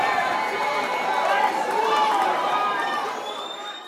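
Crowd chatter: many people talking at once, fading out toward the end.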